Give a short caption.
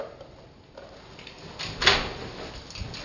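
Handling at a hotel room door with a card lock.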